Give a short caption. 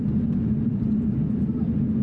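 Airliner cabin noise inside an Airbus A350-900 taxiing: its Rolls-Royce Trent XWB engines at low taxi power give a steady low hum, with a strong drone band and a few faint ticks.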